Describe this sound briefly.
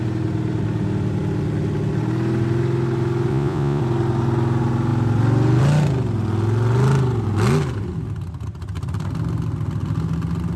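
Off-road race buggy's engine running steadily with short throttle blips.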